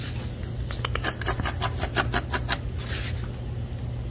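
Kitten's claws scratching at a corrugated cardboard scratch pad: a quick run of short, scratchy strokes, about six a second, in the middle of the stretch.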